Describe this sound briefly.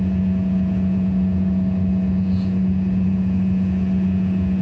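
Embraer ERJ regional jet's Rolls-Royce AE 3007 turbofans running steadily at taxi power, heard from inside the passenger cabin: an even, loud low hum with a fainter higher tone and an airy hiss, with no spool-up.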